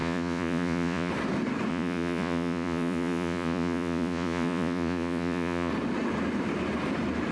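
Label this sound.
train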